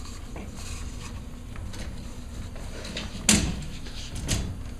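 Cavalier King Charles spaniel puppies scrambling about a play gym, with scattered light knocks and two louder knocks about three and four seconds in.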